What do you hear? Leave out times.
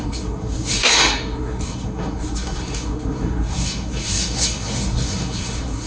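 Shuffling steps and clothing rustling as two people move about and scuffle playfully.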